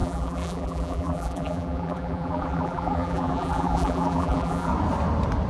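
Steady low rumble and hum of background noise, with a few faint clicks scattered through it.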